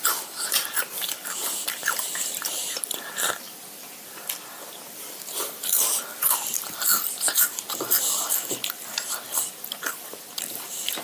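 Close-up eating sounds: noodles being slurped and chewed, with scattered small clicks from chopsticks and a fork.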